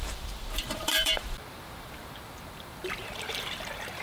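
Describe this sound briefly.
Metal lid of a cast iron Dutch oven clinking and knocking as it is handled.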